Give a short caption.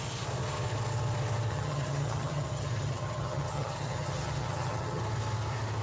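Freight train rolling past close by: a steady rumble and clatter of hopper-car wheels on the rails under a low diesel drone.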